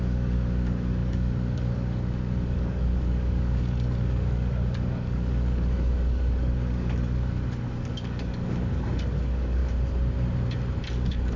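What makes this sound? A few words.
boat engine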